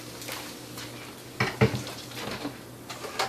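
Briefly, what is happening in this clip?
Items being handled at an open refrigerator: a few faint, scattered clicks and knocks.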